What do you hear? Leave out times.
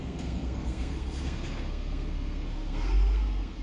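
Blue Bird CNG school bus driving slowly past at close range.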